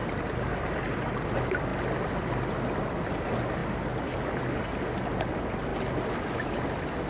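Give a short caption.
Shallow river water flowing and rippling over rocks: a steady rushing, broken now and then by a brief sharper plop.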